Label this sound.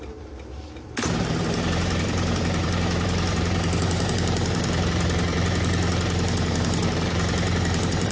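sewing machine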